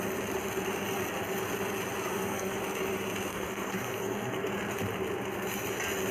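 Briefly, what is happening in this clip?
Gas stove burner on a low flame under chicken roasting on a wire grill rack: a steady hum and hiss, with a few faint clicks.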